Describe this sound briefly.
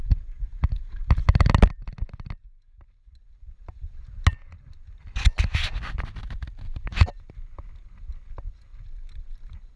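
Norco Shore 2 full-suspension downhill mountain bike ridden down a rough forest trail: a constant low rumble of tyres and wind, broken by frequent sharp knocks and rattles from the bike over bumps.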